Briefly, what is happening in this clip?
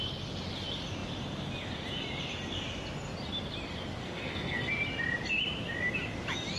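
Outdoor ambience of high-pitched chirping animal calls in scattered clusters over a steady background hiss.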